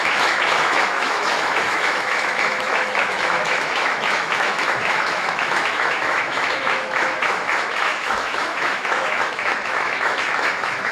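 Audience applauding: a dense, steady stretch of clapping that thins out to scattered single claps near the end.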